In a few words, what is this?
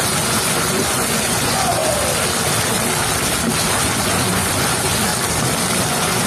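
simmering pot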